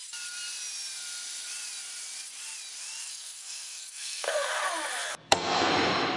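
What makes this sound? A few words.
metalworking tools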